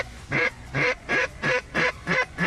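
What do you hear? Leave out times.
Mallard duck call blown by a hunter.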